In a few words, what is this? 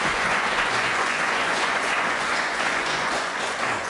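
audience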